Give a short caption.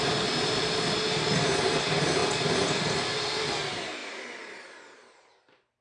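Electric hand mixer beating egg whites to a froth in a glass bowl, its motor running steadily.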